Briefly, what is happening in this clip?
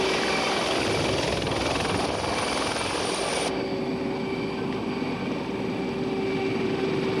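Sikorsky H-76 Eagle FANTAIL demonstrator helicopter hovering and manoeuvring low, its main rotor and ducted tail fan beating steadily over a constant whine.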